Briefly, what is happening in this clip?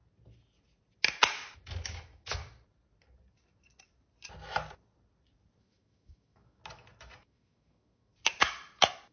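Handling noise of a camera gimbal rig being fitted with accessories: scattered sharp clicks, snaps and light knocks of metal and plastic parts being clamped and tightened, with short gaps of silence between.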